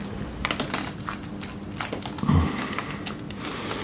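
Hands crumbling potting compost into a small plant pot over a paper sheet: faint scattered rustles and small crackles.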